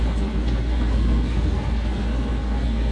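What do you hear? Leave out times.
Dishwasher running: a steady low rumble with an even wash of noise over it.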